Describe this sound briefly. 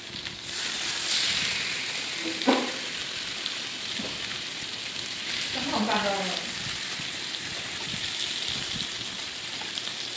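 Food frying on an electric tabletop grill plate.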